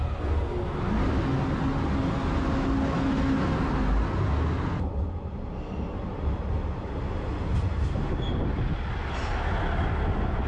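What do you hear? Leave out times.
A KiHa E200 hybrid railcar close alongside the platform gives a loud rush of wheel and running noise.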